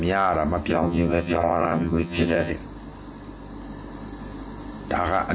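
A man speaking Burmese for about three seconds, then a pause, then a few more words near the end. Under it runs a steady high-pitched chirring like crickets, heard clearest in the pause.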